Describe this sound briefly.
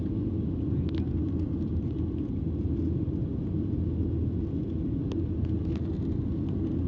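Steady low rumble of a jet airliner's cabin in flight.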